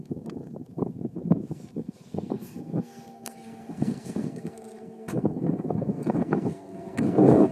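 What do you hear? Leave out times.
A snowmobile engine some way off, its note falling slowly and steadily in pitch as the sled slows down, with wind buffeting the microphone.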